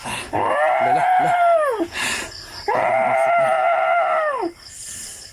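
A woman screaming in three long, high, held cries, each dropping in pitch as it dies away: the cries of a woman the healer treats as possessed, as he urges her to vomit.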